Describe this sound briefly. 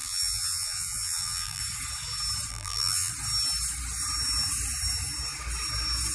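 Dental high-speed handpiece (air-turbine drill) running against a tooth: a steady high whine whose pitch dips slightly now and then, over the hiss of its water spray.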